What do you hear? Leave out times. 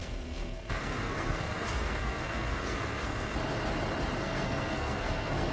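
Steady rumble of idling vehicle engines with an even background hiss.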